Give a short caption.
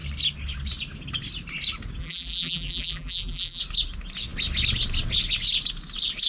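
A flock of small garden birds chirping constantly, many short overlapping chirps at once.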